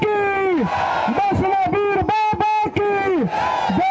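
A man shouting a slogan in a repeated, chant-like rhythm over a crowd, one long shouted phrase about every two seconds, with held notes that drop away at the end.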